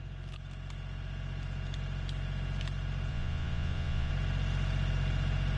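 Kioti 3510 tractor's diesel engine running steadily at raised revs, about 1700 rpm, to power a Split-Fire two-way log splitter. Over it come several sharp cracks and splintering as the wedge splits firewood rounds.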